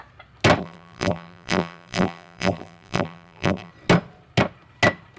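Cleaver chopping long beans on a wooden chopping board: a steady run of sharp chops, about two a second, starting about half a second in.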